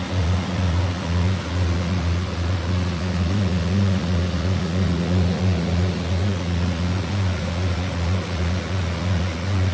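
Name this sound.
hum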